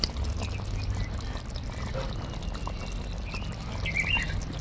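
Chicken curry sizzling softly in an iron kadai, over a low steady rumble. A bird chirps faintly about four seconds in.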